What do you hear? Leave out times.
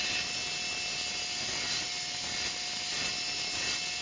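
Belt grinder running with a 52100 carbon steel chef knife blade pressed against the abrasive belt: a steady grinding hiss over a constant motor and belt whine.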